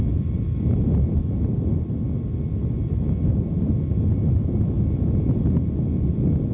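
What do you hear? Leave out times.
Loud, steady low rumble of wind and road noise from a moving vehicle, fluttering constantly.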